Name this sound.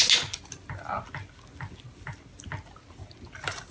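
dog clicker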